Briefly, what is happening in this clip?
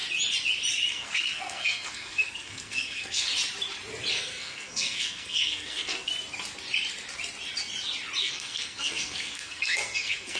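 A flock of young Khaki Campbell ducks peeping constantly in high, thin chirps while feeding from bowls of wet mash, with many quick clicks of bills dabbling in the feed.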